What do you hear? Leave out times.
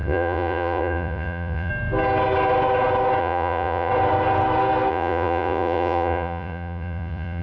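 Norfolk Southern freight locomotive's air horn sounding a string of long and short blasts for a grade crossing as the train approaches.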